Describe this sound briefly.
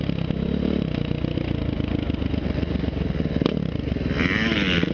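KTM 450 SX-F four-stroke single-cylinder dirt bike engine revving up and backing off again and again through the gears, its pitch rising and falling.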